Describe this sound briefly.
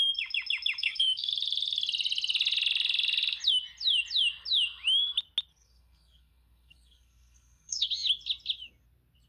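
Songbirds singing in bursts of clear whistled phrases and fast trills.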